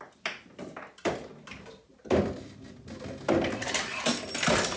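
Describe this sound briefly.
Homemade Rube Goldberg chain-reaction machine running: a string of knocks, clacks and rattles as pieces of wood and metal, cans and rolling balls set one another off.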